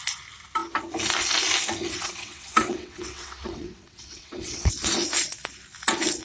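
A steel pot lid clanks at the start with a short metallic ring. Then a metal spatula scrapes the karahi and turns potato pieces frying in oil, in several bouts of scraping and clatter.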